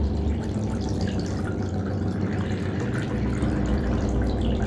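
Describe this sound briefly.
LG WD-12380FBN washing machine's drain pump running with a steady hum, pushing water out of the drain hose so it splashes into a basin.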